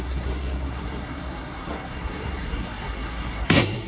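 Low rumble of a handheld camera being carried quickly, with a few thuds of hurried footsteps; the loudest knock comes just before the end.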